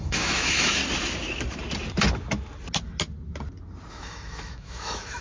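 Camper van window curtains being drawn shut, the fabric rustling and the runners rattling along the track. Then two sharp clicks, about one and a half and two and a half seconds in.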